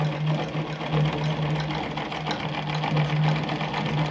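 Singer 319K sewing machine running steadily, sewing a straight stitch through fabric: a steady motor hum under a rapid ticking of the needle and feed mechanism.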